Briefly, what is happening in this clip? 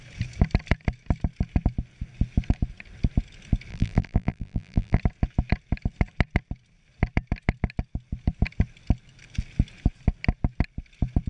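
Mountain bike clattering over a rough dirt trail at speed: a dense run of irregular knocks and rattles over a steady rumble of tyres and wind.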